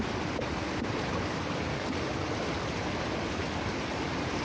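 Steady rush of fast-flowing stream water, with three short sharp splashes in the first second as hands and a cast net are worked in the water.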